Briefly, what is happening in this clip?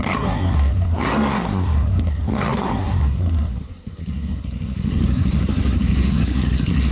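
Husqvarna Norden 901's parallel-twin engine, fitted with an Akrapovic muffler and a cat-delete mid pipe, idling steadily with a deep, raspy exhaust note.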